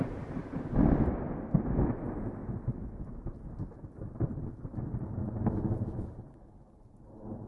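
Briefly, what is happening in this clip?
Thunderstorm.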